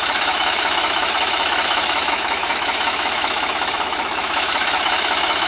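Homemade remote-control model tractor with its homemade rotavator, its small motors and gearing running steadily with a dense whirring rattle as the tines churn soil.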